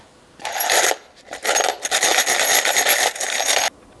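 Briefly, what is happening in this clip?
Hard plastic jar lids and a plastic storage caddy rattling and clattering against each other as they are handled, in three bursts, the last the longest.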